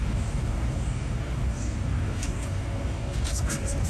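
Steady low outdoor rumble, with faint high chirps in the first half. About three and a half seconds in comes a quick run of soft clicks and rustles as a cat's face and whiskers brush against the phone.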